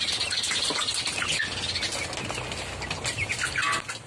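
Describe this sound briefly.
A flock of young chickens clucking and peeping while feeding, with frequent sharp taps of beaks pecking at the feeder pans.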